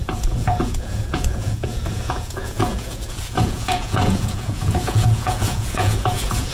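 Irregular light metallic clicks and taps of a hand tool turning out the small 5/16-head screws that hold a car's fuel filler neck, with sharper knocks about three and a half to four and a half seconds in. Gloved hands rub close to the microphone.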